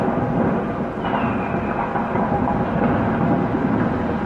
Rijeka, Croatia, Fireworks - 2014 Fireworks
31 December 2013, 23:50